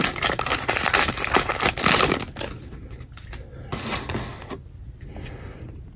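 Foil trading-card pack wrapper being torn open and crinkled: a dense crackle for about two and a half seconds, then a few faint rustles as the cards are handled.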